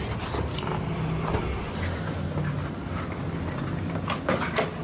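Corrugated cardboard box being handled and its lid lifted, the cardboard creaking and rubbing, with two sharp taps close together near the end. A low hum runs underneath.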